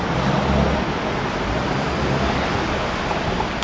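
Road traffic noise: a steady wash of street noise with a passing vehicle engine's low hum in the first half.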